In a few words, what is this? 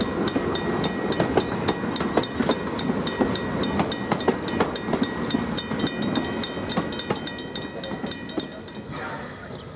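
steam train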